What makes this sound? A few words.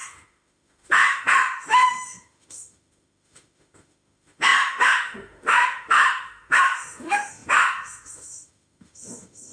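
dog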